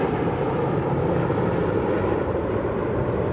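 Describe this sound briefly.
A formation of RAF Red Arrows BAE Hawk jets with an RCAF CF-18 Hornet flying past. It is a steady, loud jet noise whose tone shifts slowly as they pass.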